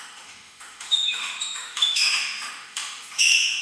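Table tennis ball being hit back and forth, clicking sharply off bats and table several times about half a second apart, the loudest hits ringing briefly.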